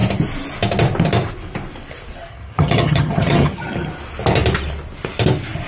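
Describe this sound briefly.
Wooden stirring stick (dabilo) knocking and scraping against the sides of a metal pot as thick finger-millet dhindo is stirred.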